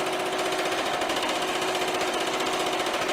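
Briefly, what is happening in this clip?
Baileigh MH-19 power hammer running with thumbnail shrinking dies, pounding rapidly and without a break on a steel panel as the panel is fed through to form shrinking tucks. The hammering is loud, with a steady metallic ring over the fast blows.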